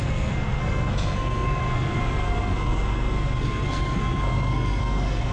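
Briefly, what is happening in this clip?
SRT Red Line electric commuter train: a steady low rumble and hum of the train.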